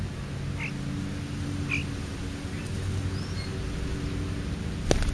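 European starlings giving short chirps and whistles several times, one whistle falling in pitch, over a steady low hum. A sharp click comes about five seconds in.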